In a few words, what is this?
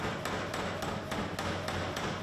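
power hammer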